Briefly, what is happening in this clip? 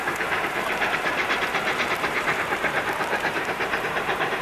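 Sierra Railway No. 28, a Baldwin 2-8-0 steam locomotive, hauling a freight train: a rapid, steady exhaust chuffing that grows louder as the locomotive approaches.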